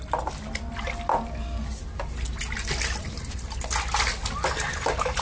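Water splashing and dripping in a plastic baby bathtub as hands wash a baby: small irregular splashes, with a louder one about a second in.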